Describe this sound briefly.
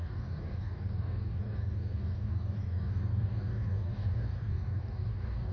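Double-stack intermodal container train's well cars rolling past on the main line, a loud, steady low rumble of wheels on rail.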